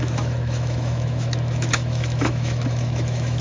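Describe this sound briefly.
Plastic wrapping crinkling and cardboard scraping as a speaker in its bag is pulled out of its box, with scattered crackles, over a steady low hum.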